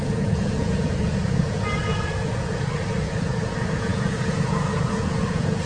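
Steady low mechanical rumble with a constant hum, as from a running engine. About two seconds in there is a brief high-pitched call.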